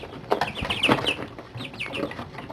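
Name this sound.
chick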